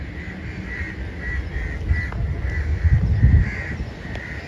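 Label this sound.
crow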